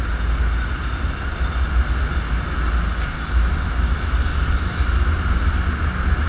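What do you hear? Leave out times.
Steady low outdoor rumble with a faint even hiss above it.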